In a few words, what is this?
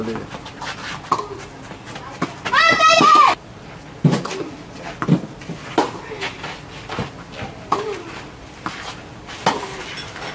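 tennis ball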